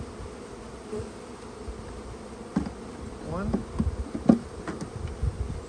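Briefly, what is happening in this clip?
Honeybees buzzing around newly installed hives: a steady hum from the swarm, with single bees flying close past and their buzz rising and falling in pitch. A few light knocks come through among them.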